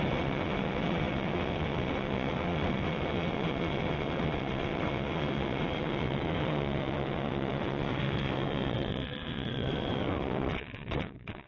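Radio-controlled model plane's motor and propeller running steadily, heard from a camera on its wing with heavy wind rush. About nine seconds in the motor's pitch falls away as it throttles down, then a few sharp knocks and scrapes as the plane touches down on grass, and the sound drops to much quieter.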